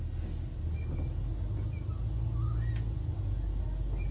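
Steady low rumble of vehicle traffic, with faint short bird chirps, one of them rising, every second or two.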